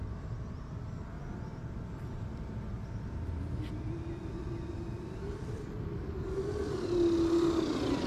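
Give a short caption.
Arrma Granite 3S RC truck's electric motor whining, its pitch rising and falling with the throttle as it runs on hard sand.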